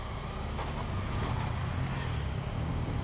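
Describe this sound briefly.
Motorcycle engine running under way, heard from the bike itself, with heavy wind rush on the microphone.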